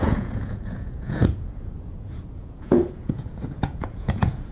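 Cardboard boxes being handled: the flaps and sides scrape and rustle, with a louder scrape about three seconds in and a run of short scrapes and taps after about four seconds.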